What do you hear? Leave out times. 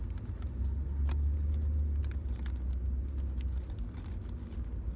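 Low, steady road rumble inside a moving car's cabin.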